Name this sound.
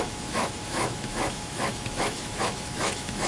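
mechanical pencil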